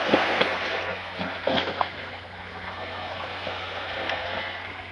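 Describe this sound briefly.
Small waves washing gently onto a pebble shore in slow swells.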